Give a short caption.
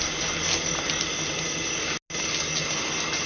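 A swarm of beetles flying around a tree, a steady hiss that sounds like a swarm of bees, with a few faint ticks.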